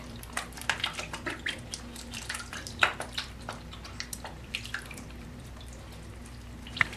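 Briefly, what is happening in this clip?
Ducklings paddling and dabbling in a bathtub of water, giving small drips and splashes throughout.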